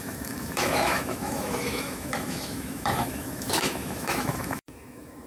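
A utensil stirring macaroni in a pan, with a scraping texture and a few sharp clinks against the pan. It cuts off about four and a half seconds in.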